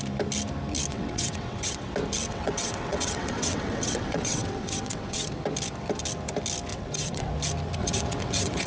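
Hand-tool work at a motorcycle cylinder head around the spark plug: about ten sharp metallic clicks and taps, each ringing briefly, with many faint quick ticks between them.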